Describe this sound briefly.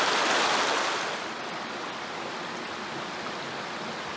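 Creek water rushing over rocks.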